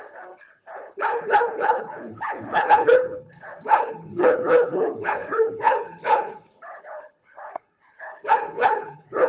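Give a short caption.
Dogs barking in a shelter kennel, in quick runs of several loud barks separated by short pauses.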